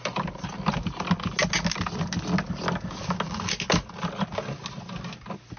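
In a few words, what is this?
die-cutting machine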